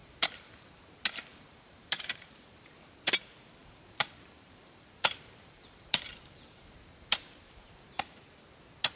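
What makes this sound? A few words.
chopping tool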